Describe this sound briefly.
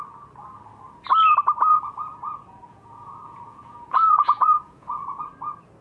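Local zebra dove with a small voice, cooing.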